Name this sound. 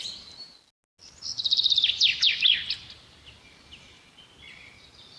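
bird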